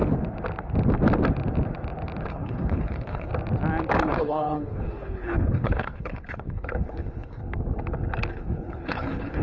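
Wind and road noise on a moving camera's microphone while riding along a street. There are a few short knocks, and a brief tone falls in pitch about three and a half seconds in.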